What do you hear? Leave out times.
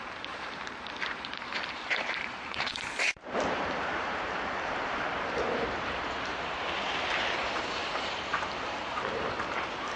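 Rain falling, a steady hiss.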